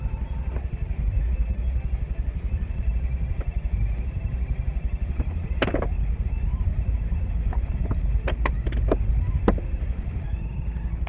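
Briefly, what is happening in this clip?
A steady low rumble throughout.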